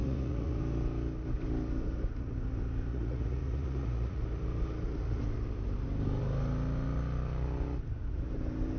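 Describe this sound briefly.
Husqvarna Nuda 900's parallel-twin engine heard from the rider's seat, its note rising and falling as the bike is accelerated and slowed through a run of bends, with several short breaks in the note.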